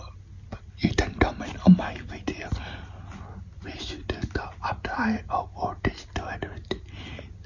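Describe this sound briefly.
A person whispering close to the microphone, with a few small clicks from handling.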